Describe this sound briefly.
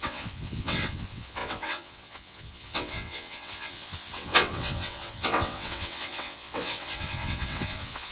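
Metal spatula scraping and tapping across a hot flat-top griddle as it fluffs and turns cooked rice, over a steady sizzle of rice frying in oil. The scrapes come over and over.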